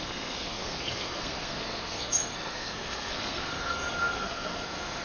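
Outdoor ambience of steady background noise with birds calling. A single sharp, loud high chirp comes about two seconds in, and fainter drawn-out calls follow later.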